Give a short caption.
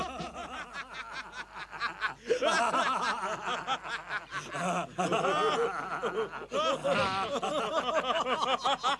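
Several men laughing helplessly in overlapping chuckles and cackles. This is the uncontrollable laughter brought on by eating 'laughing mushrooms'.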